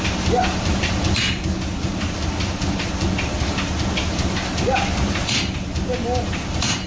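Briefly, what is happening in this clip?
Sledgehammer blows on a set hammer held against a red-hot malleable-iron traction engine clutch lever on an anvil, hot-straightening the bent lever.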